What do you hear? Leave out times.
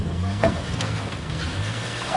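Jeep Wrangler engine revving up and down under load as it crawls up a steep sandstone ledge, its pitch rising and falling.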